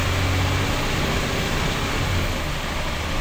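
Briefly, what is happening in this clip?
Cummins L10 turbocharged six-cylinder diesel of a Leyland Tiger bus heard onboard while driving, with the ZF automatic gearbox. The engine note rises and falls in pitch several times, over a steady rumble of road and body noise.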